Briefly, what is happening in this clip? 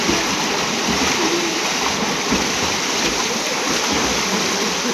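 Many swimmers in life jackets kicking and splashing together in a pool: a steady, continuous wash of splashing water.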